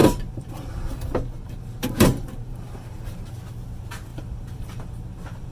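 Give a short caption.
Metal-cased 48-volt lithium battery module lowered into a golf cart's plastic battery tub.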